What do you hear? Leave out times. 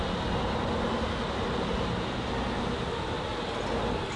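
Off-road trial truck engine working hard, its pitch rising and falling with the throttle, with a high whine climbing steadily in pitch.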